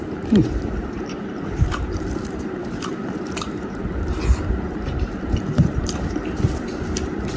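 Close-up chewing of a hand-fed mouthful of rice and beef curry, with many small clicks and smacks of the mouth.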